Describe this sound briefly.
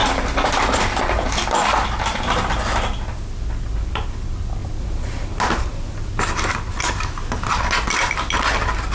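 Sticks of blackboard chalk clinking and clattering against one another and tapping on a small chalkboard.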